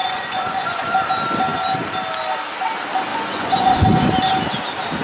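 Bells worn by a flock of walking sheep clinking and ringing unevenly, with a brief low thump about four seconds in and a short high call near the end.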